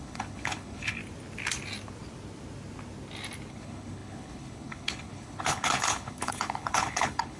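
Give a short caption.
Small watchmaking tools clicking and tapping on a watch movement: scattered sharp little clicks that come in clusters.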